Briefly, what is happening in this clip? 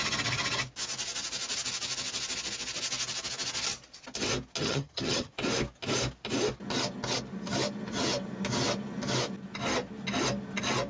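Hand file scraping on metal parts clamped in a vise: steady filing.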